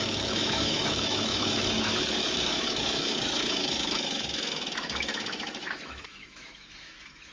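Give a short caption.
Parts-washer pump running, with cleaning fluid flowing from its flexible nozzle over the engine block in the tank and a steady hum beneath.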